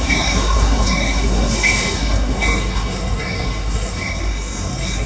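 Amtrak F59PHI diesel locomotive and its bilevel passenger cars rolling past close by as the train arrives at the station: a steady, loud low rumble of engine and wheels, with a faint high tone recurring about twice a second.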